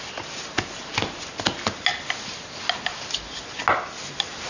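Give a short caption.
A wooden rolling pin rolling bread dough out on a wooden board, after hands press the dough flat: irregular light knocks and clicks of wood on wood, with a few louder knocks scattered through.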